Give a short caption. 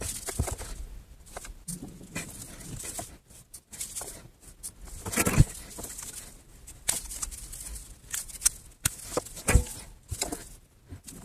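Gloved hands working with wire and a soldering iron on a workbench: irregular rustling, scraping and small clicks as cable is stripped and wires are soldered to a small circuit board.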